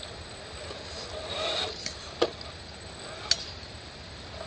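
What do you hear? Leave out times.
RC4WD Trail Finder 2 Mojave II scale crawler driving on a trail. A few sharp knocks and clicks come early.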